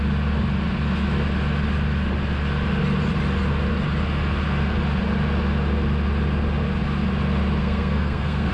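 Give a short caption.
Mahindra Arjun 555 tractor's diesel engine running steadily under load at full throttle in top gear, heard from the driver's seat as the tractor drives along the road.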